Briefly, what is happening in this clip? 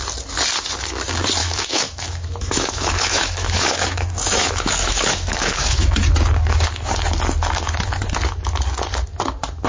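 Paper crumpling and crinkling as a homemade paper blind bag is unwrapped by hand, in quick irregular rustles with some tearing, and the paper-and-tape squishy inside is handled.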